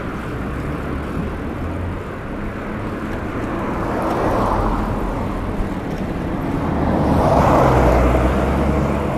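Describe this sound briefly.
Road traffic.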